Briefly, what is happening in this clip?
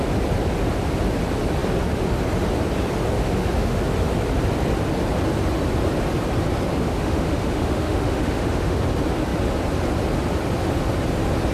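Floodwater from a large dam's open spillway gates pouring into the river below in a continuous roar, heaviest in the low range and unchanging throughout: a high-volume flood release to lower the reservoir after heavy rain.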